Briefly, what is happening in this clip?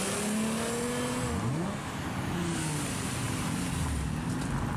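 Car engines revving hard.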